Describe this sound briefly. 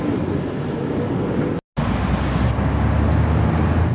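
Tatra trams running past on their tracks, steel wheels clattering on the rails, over a steady noise of road traffic.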